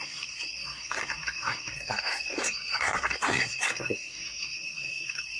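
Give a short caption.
A steady, high-pitched chorus of night insects, with irregular scratching, rustling and clicking from baby raccoons moving about on a wooden deck and over a person's clothes.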